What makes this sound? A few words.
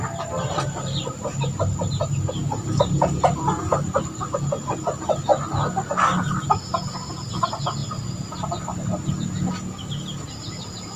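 chicken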